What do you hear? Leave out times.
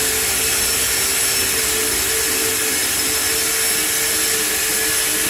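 Steady machinery running.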